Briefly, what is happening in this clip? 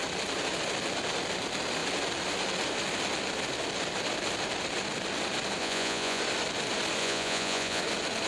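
Racing car engine running hard under heavy wind noise on board.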